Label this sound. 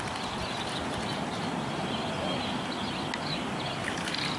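bird bathing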